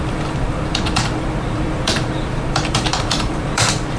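Computer keyboard keystrokes: a few scattered key presses, then a quick run of several, with the loudest keystroke near the end, as a short command is typed that opens the Registry Editor.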